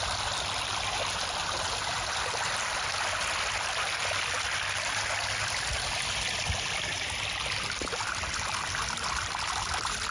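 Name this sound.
stream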